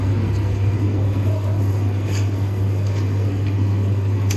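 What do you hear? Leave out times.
A steady low hum runs throughout, with a few light clicks and clinks as a cotton buffing wheel and its metal flange are handled on a metal bench.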